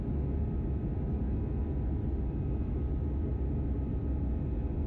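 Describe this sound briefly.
Airbus A320-214's CFM56-5B jet engines and airflow heard from inside the cabin in flight: a loud, steady roar with a few faint steady tones running through it.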